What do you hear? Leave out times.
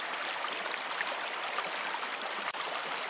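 An even, unbroken rush of running water, a steady hiss with fine crackles through it.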